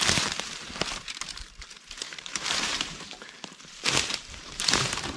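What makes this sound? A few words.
footsteps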